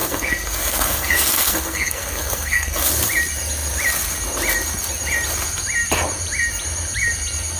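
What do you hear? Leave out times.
Outdoor dusk ambience: a steady high-pitched insect drone.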